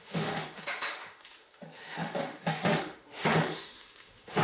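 Plastic packaging of furniture fittings rustling and crinkling as a child digs a handle out of it, in four loud bursts with short pauses between.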